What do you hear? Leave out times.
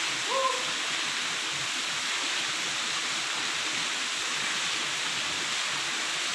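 Waterfall pouring down a rock face into a plunge pool: a steady rushing of falling water.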